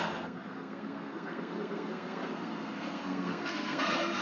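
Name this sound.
rally car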